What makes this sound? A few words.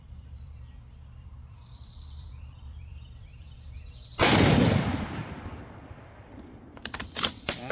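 rifle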